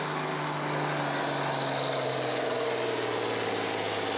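International Harvester 1466 Turbo pulling tractor's turbocharged diesel engine running hard under load while it drags a pulling sled. Its note falls steadily in pitch as the pull goes on.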